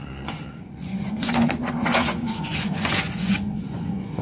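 Paper rustling and sliding as a handwritten sheet is moved off a textbook page, with a few soft scrapes, busiest in the middle.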